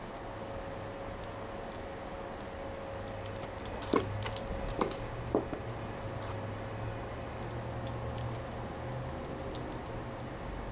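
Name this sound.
toy mouse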